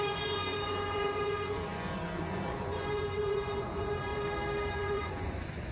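Truck air horn sounding a long steady note that breaks into short repeated blasts and stops about five seconds in, over a low engine rumble.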